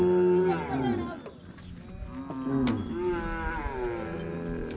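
Several long-horned cattle mooing in overlapping low calls: a loud one in the first second, then more calls from about two and a half seconds in. A single sharp click near the middle.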